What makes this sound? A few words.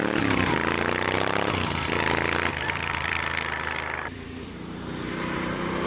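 motorcycle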